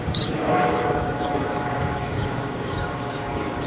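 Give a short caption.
Small birds chirping and tweeting over and over, over a steady hum that wavers slowly in pitch.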